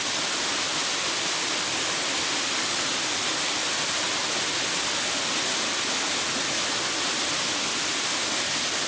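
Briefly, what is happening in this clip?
Waterfall pouring into a rock plunge pool close by: a loud, steady rush of falling water that does not change.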